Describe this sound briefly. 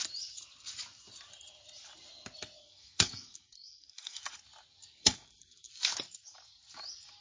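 A large curved blade hacking the green husk off a coconut.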